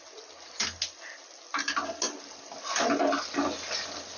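Wooden spatula stirring thick mutton curry in an aluminium kadai held with pan tongs. It makes wet squelching strokes with scraping and clattering against the metal, starting about one and a half seconds in after a quiet start with one click.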